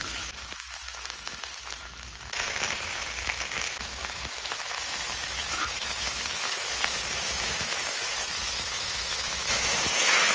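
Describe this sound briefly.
Pork belly and kimchi sizzling steadily on a hot griddle pan over charcoal, with scattered pops and clicks.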